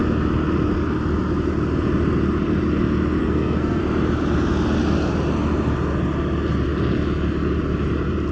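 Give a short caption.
Steady engine hum with road and wind noise from a motorcycle cruising along a road. The noise swells briefly as a car passes close alongside.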